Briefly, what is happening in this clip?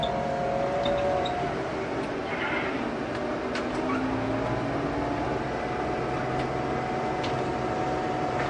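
Cabin noise inside a moving Scania K410IB double-decker coach: a steady engine and road rumble, with the engine note rising and falling as it drives.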